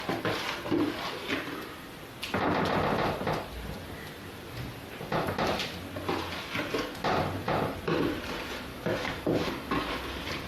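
A clear plastic tub being tapped and shaken upside down to empty it over chicken pieces on a baking tray: a run of light knocks, with a short rush as the contents slide out about two and a half seconds in.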